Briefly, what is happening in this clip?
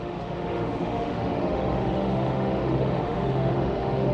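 Jet aircraft engines running at taxi power heard across the airfield.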